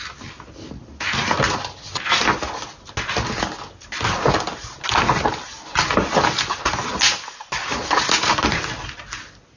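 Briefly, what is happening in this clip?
Toy packaging being opened by hand.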